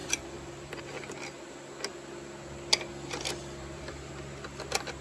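Scattered light metal clicks and taps as connecting-rod caps are popped onto the rods around the crankshaft of a Kawasaki STX15F engine, the sharpest about two and a half seconds in and a quick cluster near the end, over a steady low hum.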